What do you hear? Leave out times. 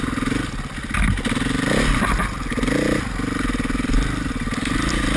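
KTM 500 EXC enduro bike's single-cylinder four-stroke engine running under load, its revs rising and falling constantly with the throttle. There are occasional sharp knocks in the mix.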